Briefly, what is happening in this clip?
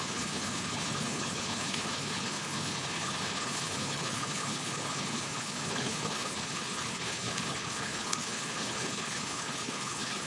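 Steady engine and road noise heard inside a moving 2005 MCI D4500CL coach.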